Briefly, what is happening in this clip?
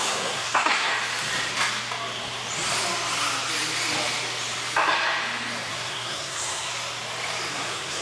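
Radio-controlled 4WD buggies racing on an indoor dirt track.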